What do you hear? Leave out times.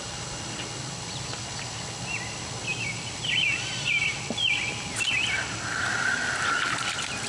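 Songbirds singing and chirping, many short rising and falling calls overlapping with a few scattered clicks.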